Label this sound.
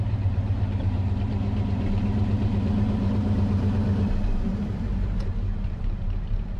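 tractor engine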